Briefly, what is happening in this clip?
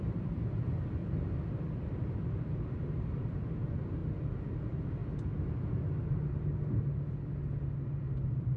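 Cabin noise of a Chevrolet Corsa 1.4 Econoflex hatchback driven fast on the highway: a steady low engine drone with road and wind noise.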